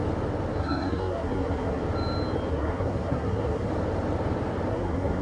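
Diesel engine of a KiHa 75 series railcar idling at a standstill: a steady low drone.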